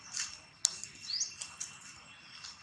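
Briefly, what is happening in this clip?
Small birds chirping.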